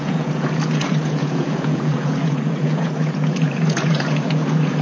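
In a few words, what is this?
rowing oars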